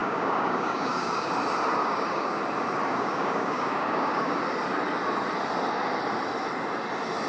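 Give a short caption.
Jet airliner landing, its engines a loud, steady rush of noise.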